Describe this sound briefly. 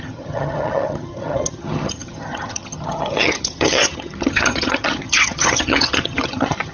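Close-miked eating sounds of baked cheesy lasagna: wet chewing, sticky mouth sounds and utensil clicks against a ceramic dish.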